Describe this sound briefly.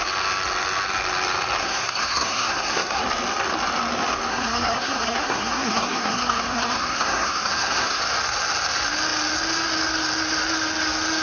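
Vitamix Ascent A3500i blender running at high speed on its drinks program, its blades churning ice, blueberries and banana into a smoothie.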